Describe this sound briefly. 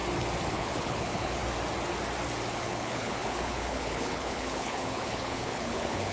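Torrential rain pouring steadily onto the street, pavement and café tables, an even, dense hiss of downpour.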